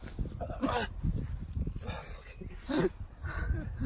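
A man's short grunts and laughter of effort while being hauled up out of a river onto the grassy bank, over a low rumbling noise on the microphone.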